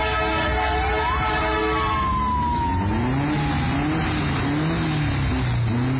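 Volkswagen Beetles driving past in a parade: a held horn-like tone and a siren-like whistle gliding up then slowly down in the first half, then from about halfway an engine revved up and down again and again.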